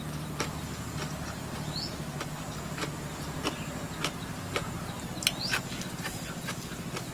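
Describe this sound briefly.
Eating sounds: scattered crunches and clicks of chewing and handling food. A few short bird chirps come now and then, over a steady low hum.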